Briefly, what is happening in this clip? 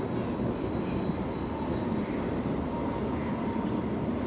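Light-rail tram running close alongside on its tracks, with a faint steady high whine over a dense rushing noise, partly wind on the microphone of the moving bike.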